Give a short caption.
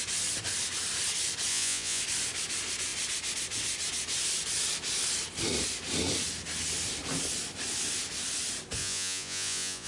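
A rag rubbing mineral oil into a hardwood cutting board in quick repeated strokes, a faint rhythmic swishing.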